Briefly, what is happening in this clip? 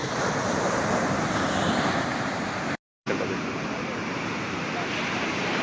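Surf breaking and washing up a sandy beach, with wind on the microphone.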